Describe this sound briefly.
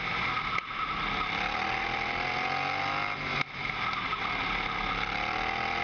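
Outlaw racing lawnmower's engine, heard from on board.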